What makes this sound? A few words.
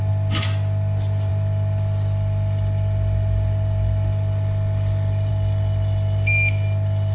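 hum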